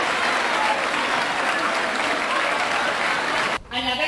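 Audience applauding: steady clapping that cuts off abruptly just before the end.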